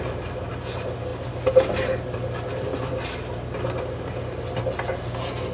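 Fingers rummaging in a plastic dishwasher sump: faint scraping and small clicks as debris is felt for and picked out, with one sharper click just under two seconds in.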